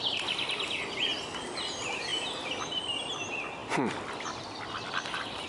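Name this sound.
songbird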